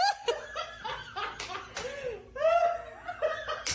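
A woman laughing in repeated short bursts of giggles and snickers, with a few sharp clicks.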